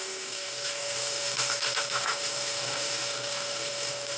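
Salted Spanish mackerel sizzling faintly in hot oil in a wok while a metal spatula mashes and breaks up the fish flesh, with a few sharp scrapes and clicks of the spatula against the pan about two seconds in.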